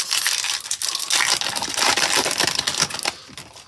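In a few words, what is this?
card pack wrapper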